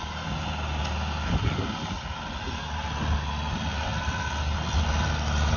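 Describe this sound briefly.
Farm tractor engine running steadily under load as it pulls a rotary tiller through dry soil.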